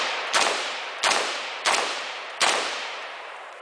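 H&K G36C rifle (5.56 mm) fired in single shots, one right at the start and four more about two-thirds of a second apart, each trailing off in a long echo. A faint click near the end.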